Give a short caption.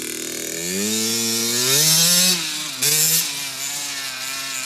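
Small dirt bike's engine revving up and down as it rides, pitch climbing and dropping repeatedly.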